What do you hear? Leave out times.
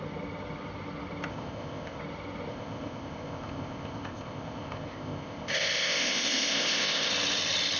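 Wood lathe spinning a large wooden bowl blank while a hand-held turning tool cuts across its face.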